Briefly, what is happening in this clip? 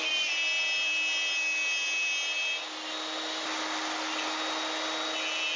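Table-mounted router running steadily while cutting a slot in a plywood-and-MDF blank fed along the fence.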